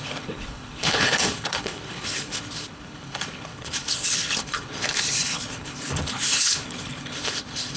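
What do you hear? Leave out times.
Photo prints and cardstock strips being handled on a craft table: quiet rustles, short scrapes and scattered light taps as pieces are slid and set down.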